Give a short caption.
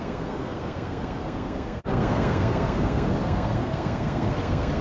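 Rushing mountain river water and a small waterfall, a loud steady hiss of flowing water across several cuts.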